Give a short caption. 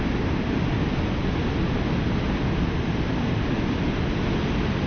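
Water pouring over a low weir and churning into whitewater below it.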